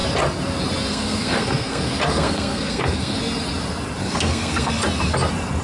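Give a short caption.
Tracked excavator's diesel engine running under load, rising and falling in pitch as it works its hydraulics to tear out a tree stump and lift the root ball. Repeated sharp cracks and knocks come from roots snapping and the bucket striking.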